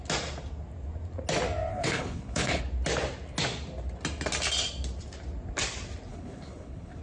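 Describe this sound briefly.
Cutlass (machete) chopping dry firewood sticks laid on concrete.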